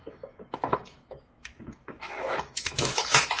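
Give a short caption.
Hockey trading-card packs and cards being handled.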